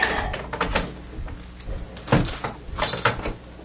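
Scattered metal clicks and knocks as a scope mount is handled and fitted onto a rifle's picatinny rail while its clamp knobs are loosened. There is a cluster of clicks at first, another knock a little after two seconds, and one with a brief metallic ring about three seconds in.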